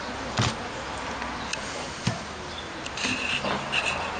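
A few light, separate clicks and taps of steel gearbox parts, the T50 mainshaft gears and a sleeve being handled and fitted together, with some rustling handling noise near the end.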